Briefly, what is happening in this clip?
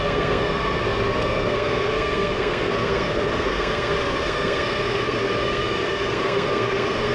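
Go-kart running around an indoor track, heard from on board: a steady motor whine over constant low noise.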